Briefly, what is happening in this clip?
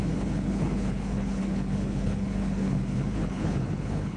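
Route minibus engine and road noise heard from inside the cabin while driving, the engine pitch rising and falling as it pulls away and changes speed.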